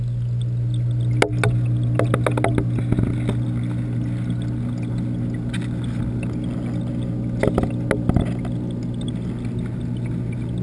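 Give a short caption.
Steady low hum of the reef aquarium's water pumps heard underwater through a submerged camera, with scattered sharp clicks and knocks that come in several bunches.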